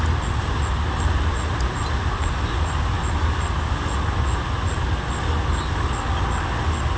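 Steady outdoor background noise: a low rumble with a hiss over it. A faint high tick repeats about two or three times a second and stops near the end.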